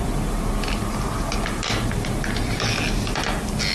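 A run of light, irregular clicking taps, about a dozen, starting about a second in, over a steady low hum.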